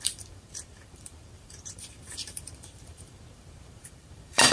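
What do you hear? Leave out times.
Steel scissors snipping slits along a plastic drinking straw: a string of short, sharp snips at uneven intervals.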